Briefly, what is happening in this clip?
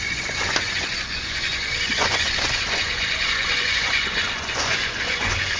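Fishing reel being cranked steadily, a continuous whirring of its gears.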